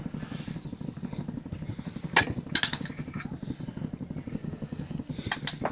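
Gas stove burner at full flame giving a low, steady rumble under the griddle while a dosa cooks. A few light clicks come about two seconds in and again near the end as a steel spoon works over the griddle.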